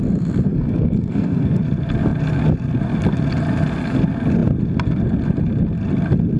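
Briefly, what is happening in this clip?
Wind noise on the microphone and road rumble from a bicycle riding on concrete, with motor traffic such as motorcycles passing, and a few short clicks or rattles.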